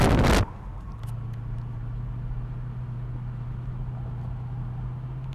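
Loud wind buffeting on the microphone through an open car window cuts off abruptly under half a second in. It leaves a steady low engine drone heard from inside the car's cabin while cruising. A split-second gap in the sound comes near the end, after which the drone returns a little higher.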